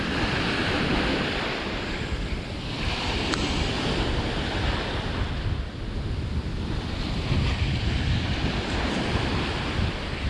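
Ocean surf breaking and washing up the beach, swelling and easing as waves come in, with wind buffeting the microphone.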